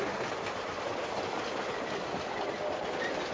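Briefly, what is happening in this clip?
Passenger train cars rolling past close by: steady wheel-on-rail noise with clicks over the rail joints and a high wheel squeal that comes and goes.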